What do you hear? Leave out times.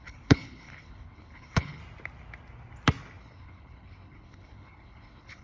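A Spalding basketball dribbled on an outdoor asphalt court.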